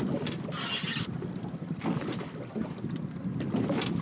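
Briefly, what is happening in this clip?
Wind and sea noise aboard a small open boat, a steady low rumble.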